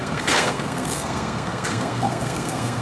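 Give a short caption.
Dry sand sifted through a small hand-held mesh sieve onto a seed tray: a quiet, even rustle of falling grains.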